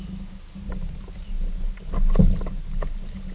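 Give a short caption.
Sounds of paddling and moving about on a plastic sit-on-top fishing kayak (Jackson Kayak Coosa HD), heard through the hull: low rumbles with scattered knocks and clicks from paddle strokes.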